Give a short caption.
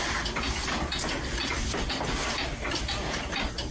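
Weight-driven pendulum clock ticking faintly and evenly, over quiet room tone.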